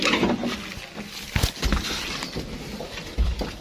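Scattered knocks and thumps with rustling handling noise. There is a sharp knock about one and a half seconds in and another near the end.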